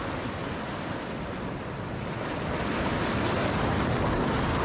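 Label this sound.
ocean surf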